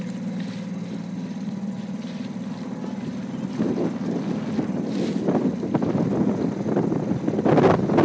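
A small boat's motor running at a steady low speed, with a rushing noise of wind on the microphone building from about halfway and loudest near the end.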